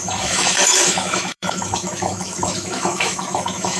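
Dum aloo gravy simmering in a pan on a low gas flame, with a short louder noise about a second in.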